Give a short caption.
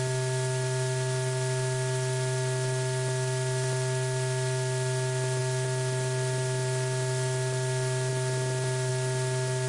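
Steady electrical hum with faint hiss in an old film soundtrack.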